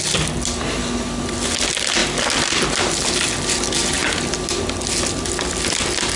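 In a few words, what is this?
plastic bag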